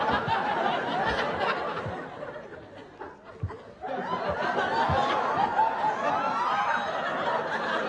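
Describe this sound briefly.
Studio audience laughing.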